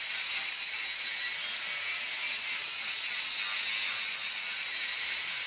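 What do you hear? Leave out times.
Handheld angle grinder running steadily with a high whine, its disc grinding down the fresh weld seams on a Yamaha Fino 125 motorcycle's metal muffler shell to smooth them.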